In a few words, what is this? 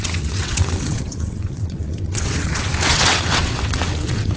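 compost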